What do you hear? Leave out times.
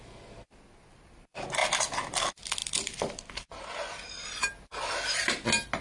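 Kitchen handling sounds: irregular clinks, taps and scrapes of a metal spoon and dishes.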